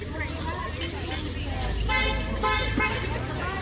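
A car horn toots twice in quick succession, about two seconds in, over a low vehicle rumble.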